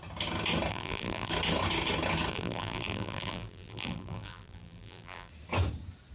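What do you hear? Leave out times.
Light metal-on-metal rattling as tooling is handled at a milling machine spindle and vise.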